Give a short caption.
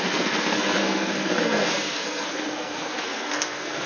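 Automatic concrete block making machine running.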